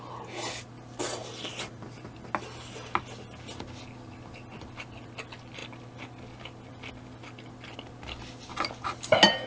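Eating at the table: scattered light clicks of a spoon against a bowl, with soft chewing and mouth sounds, and a louder ringing clink of spoon on bowl near the end.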